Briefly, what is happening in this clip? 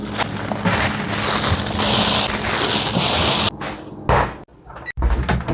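Plastic bags rustling and crinkling as bags of chicken are packed into a fridge freezer.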